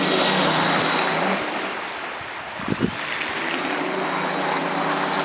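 Radio-controlled model boat running across the water: a steady motor hum over the hiss of its wake. The hum drops out just under one and a half seconds in and comes back about a second and a half later, and there is a brief low bump about two and a half seconds in.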